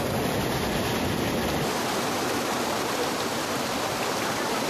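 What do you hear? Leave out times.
Steady rush of water from a rocky mountain stream and small waterfall, which jumps in level abruptly a few times.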